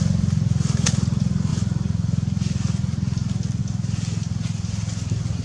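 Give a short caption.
Steady low engine hum, with a few short crackles of dry leaves.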